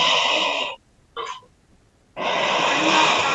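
Heavy breathing into a microphone over a video call: two long, hissing breaths, each cut off abruptly by the call's audio gate.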